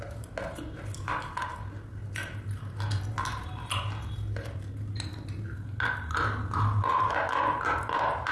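Close-miked biting and chewing of a brittle slate pencil: scattered sharp snaps in the first half, then dense, louder crunching from about two-thirds of the way in.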